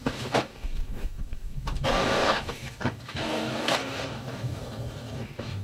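Epson WorkForce WF-2960 inkjet printer running a nozzle check print: a click, then the faint whirring of its motors, with short pitched whines around two and three and a half seconds in, settling into a lower steady hum.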